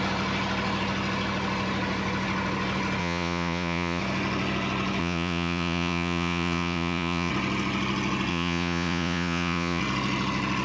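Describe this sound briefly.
Engine of a Laotian river slow boat running steadily under way, a constant low drone.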